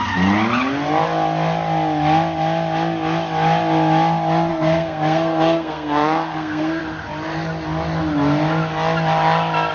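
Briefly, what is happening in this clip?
Nissan 350Z doing donuts, its engine held high in the revs while the spinning rear tyres screech.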